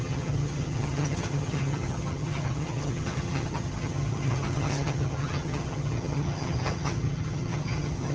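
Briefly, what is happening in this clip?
Museum toy train running slowly along its track, heard from aboard.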